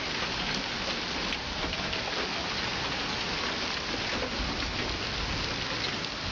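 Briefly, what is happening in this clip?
Heavy hail with rain pelting a street and parked cars: a loud, dense, steady clatter of hailstones, with sharp knocks from stones striking car bodies.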